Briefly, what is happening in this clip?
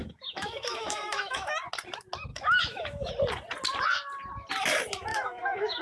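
Children's high voices calling out and chattering, broken by a few sharp knocks.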